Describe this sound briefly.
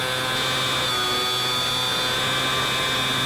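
Bixler 3 model plane's electric pusher motor and propeller whining steadily in flight.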